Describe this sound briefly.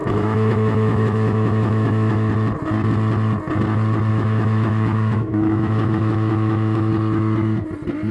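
Car engine revved and held at a steady high rpm through a loud aftermarket exhaust for a decibel-meter reading at the tailpipe.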